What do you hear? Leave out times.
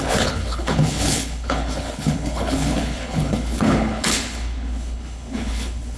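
Cardboard boxes being handled: a boxed set slid and scraped against a corrugated shipping carton.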